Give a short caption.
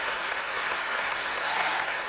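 Audience applauding.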